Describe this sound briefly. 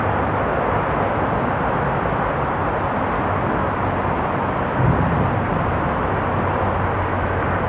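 Outdoor night ambience: a steady rushing noise, like distant traffic, that slowly swells.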